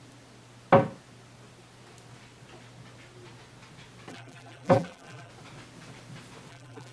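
Plywood cabinet door on concealed hinges being swung shut against the cabinet frame: two sharp wooden knocks about four seconds apart, the door-test of freshly hung hinges.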